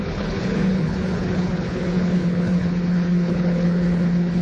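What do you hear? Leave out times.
Snowmobile engine running steadily at cruising speed, heard close up from the rider's seat.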